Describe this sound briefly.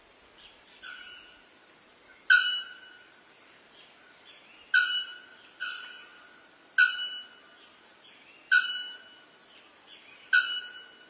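Bare-throated bellbird calling.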